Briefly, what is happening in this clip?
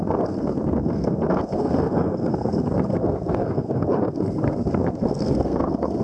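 Steady wind buffeting the microphone over water splashing and lapping against a kayak being paddled through choppy water.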